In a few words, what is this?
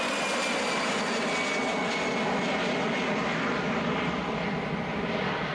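jet airliner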